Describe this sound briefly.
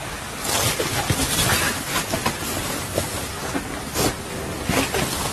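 Near quiet outdoor air with a few faint rustles and scuffs.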